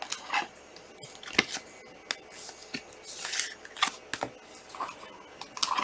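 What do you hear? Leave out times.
Trading cards being handled and shuffled by hand: quiet, irregular slides, flicks and clicks of glossy chrome card stock and plastic card holders.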